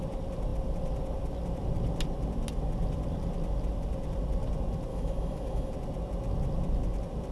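Road and engine noise of a moving car heard from inside the cabin: a steady low rumble with a faint hum, and two light clicks a little over one and a half seconds in.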